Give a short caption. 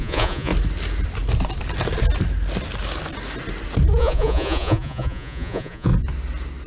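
Plastic shrink-wrap being torn and pulled off a cardboard card box, crinkling, with several sharp knocks as the box is handled.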